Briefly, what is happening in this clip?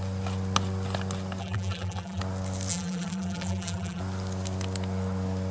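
Plastic clicks and light handling noise as a water filter's cap is screwed onto a plastic water bottle.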